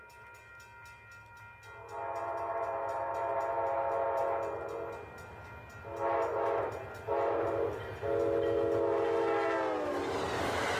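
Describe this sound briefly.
Locomotive horn sounding a series of long and short blasts, the grade-crossing signal of an approaching train. On the last blast the pitch drops sharply as the locomotive passes, and the loud rush of the passing train follows. A steady low rumble and a faint high steady ringing run underneath.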